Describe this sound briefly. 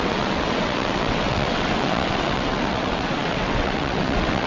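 Steady rush of small waves breaking and washing up a sandy beach, an even noise with no distinct events.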